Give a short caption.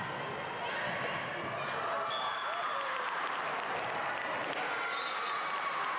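Echoing volleyball gym: players' voices calling and shouting over spectator chatter, with the sharp smack of the ball being hit several times during a rally.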